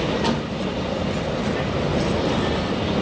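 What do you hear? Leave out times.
Container flat wagons of a freight train rolling past.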